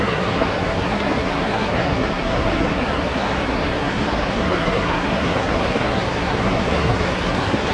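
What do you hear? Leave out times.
Rushing water: a steady, even rush with no breaks or rhythm.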